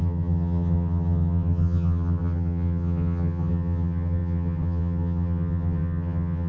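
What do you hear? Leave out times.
A car driving along a road, heard from inside the cabin: a steady low rumble of tyre and engine noise.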